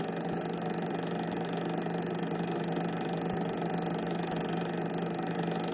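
Steady low hiss with a constant hum and nothing else: the background noise of a silent cine-film transfer, with no sound from the train.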